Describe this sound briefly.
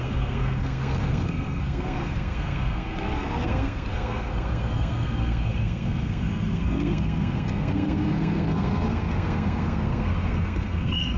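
Wolf Warrior dual-motor electric scooter on the move on street tyres: wind rushing over a chest-mounted microphone over a steady road rumble, with short rising whines from the hub motors as it picks up speed.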